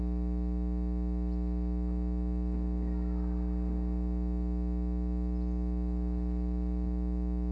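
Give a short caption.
Steady electrical mains hum with its stack of overtones, unchanging throughout, with faint movement sounds beneath it.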